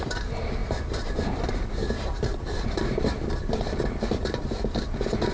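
Cork gasket strip being pressed and worked into the rim of a metal headlight reflector: faint, irregular scratching and small ticks.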